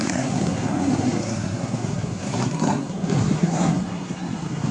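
Motorcycle engines running at low speed as a line of bikes rides slowly past, a low rumble that swells about three seconds in.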